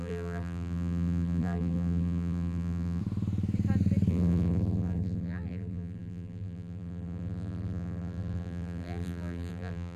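Small motorbike engine running while under way. It pulls harder and grows louder toward the middle, then eases back to a steadier hum.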